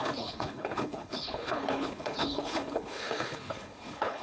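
Small Phillips screwdriver tightening a screw in a sandwich grill, with irregular light clicks and scrapes as the blade turns in the screw head.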